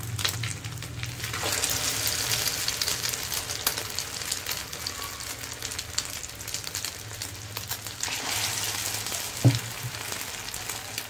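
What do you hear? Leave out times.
Egg-coated paneer and potato cutlets shallow-frying in hot oil in a non-stick pan, a steady sizzle. The sizzle swells a few times as more cutlets go into the oil, with a couple of light knocks.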